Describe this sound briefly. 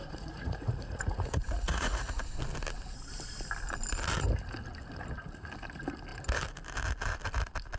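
Underwater camera audio from a scuba dive: a steady hiss with gurgling bursts of a diver's exhaled bubbles, and scattered sharp clicks and knocks.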